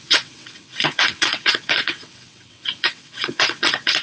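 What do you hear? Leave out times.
Tarot cards being shuffled and handled by hand.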